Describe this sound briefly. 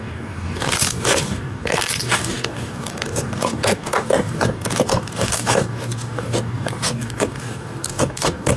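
Fingers poking and squeezing thick slime, trapped air popping and clicking in quick, irregular snaps.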